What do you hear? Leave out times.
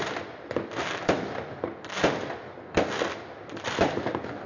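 Fireworks going off.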